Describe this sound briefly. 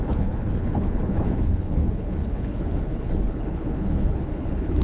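Steady low rumble of road and engine noise inside the cabin of a car moving at highway speed.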